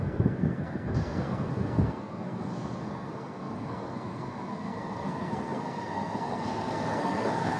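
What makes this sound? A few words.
electric train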